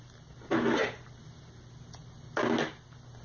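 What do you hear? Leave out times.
Brief handling sounds at a fly-tying bench as materials are picked up and worked.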